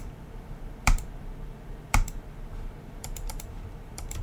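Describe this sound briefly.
Computer mouse and keyboard clicks.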